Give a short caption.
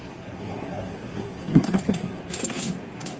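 Small metal hand tools clinking and jangling.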